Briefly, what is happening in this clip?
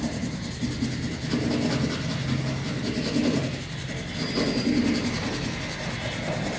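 Green colour pencil shading on drawing paper: a faint scratchy rubbing in repeated back-and-forth strokes.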